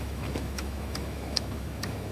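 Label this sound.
chipmunk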